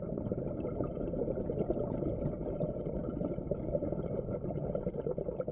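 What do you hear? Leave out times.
A scuba diver breathing through a regulator underwater.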